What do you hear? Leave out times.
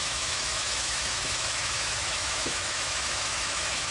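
Mackerel in green chilli sauce sizzling steadily in a frying pan as the cooking liquid reduces.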